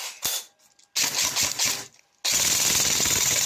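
Automatic gunfire: two single shots, a short burst of about four rounds, then a longer full-auto burst of about a second and a half that cuts off suddenly.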